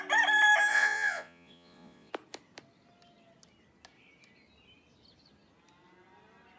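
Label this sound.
rooster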